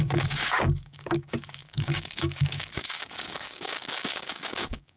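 Packaging being handled and pulled apart: foam packing inserts and the cardboard box rustle and scrape in irregular bursts, with a few sharp knocks. It stops about half a second before the end.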